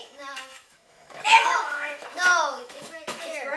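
Children's voices talking and calling out, speech only, with a few light clicks near the end.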